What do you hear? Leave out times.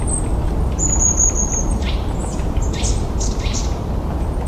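Outdoor ambience with small birds chirping.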